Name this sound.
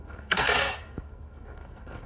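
cardboard box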